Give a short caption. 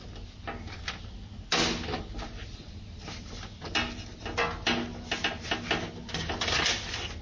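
Plastic clicks and knocks of cables and connectors being handled inside a PC case as the 24-pin ATX power connector is pushed into its motherboard socket. The clicks come in irregular clusters.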